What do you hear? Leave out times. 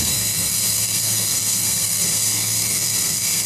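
Handheld 1000 W fiber laser welding gun running a fillet weld on 2.8 mm stainless steel.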